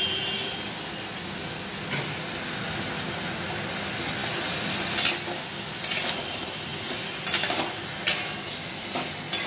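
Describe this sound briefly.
Onion stalks sizzling steadily in hot oil in an aluminium wok.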